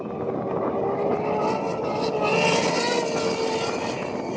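Outboard engines of racing powerboats running flat out, a steady high-pitched drone. About halfway through, one boat passes close and its engine note and the rush of spray grow loudest.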